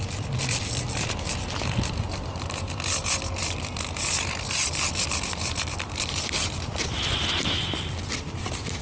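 Handling noise from a handheld camera being carried while walking: rubbing and scraping, with scattered light clicks over a steady low rumble.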